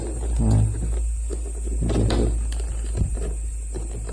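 Latch of a Kenmaster 17 plastic toolbox snapping shut with one sharp click about two seconds in, with a lighter click at the start and a low knock of the plastic case being handled, over a steady low hum.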